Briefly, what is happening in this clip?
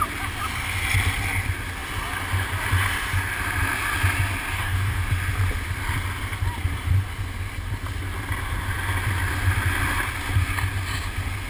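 Wind buffeting an action camera's microphone while skiing downhill, a steady low rumble, with the hiss and scrape of skis on packed snow swelling at intervals through the turns.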